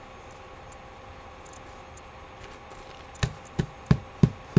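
Five sharp knocks in quick succession, about three a second, starting a little past the middle, over a steady background hum.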